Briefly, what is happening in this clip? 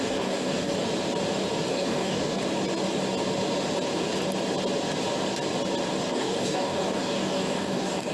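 Steady cabin noise inside an Embraer ERJ 195 airliner taxiing: its turbofans at low power and the cabin air conditioning give an even hum with several constant tones.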